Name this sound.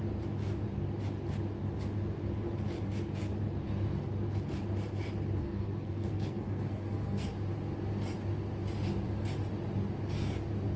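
vegetable peeler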